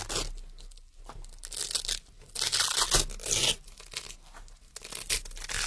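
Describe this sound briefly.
Velcro hook-and-loop strips being ripped off a fabric backing by hand, in a series of crisp, crunchy tearing rips with quieter pauses between them.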